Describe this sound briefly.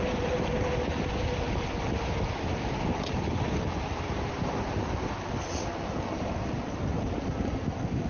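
Wind rushing over the microphone of a moving bicycle, with road traffic passing alongside.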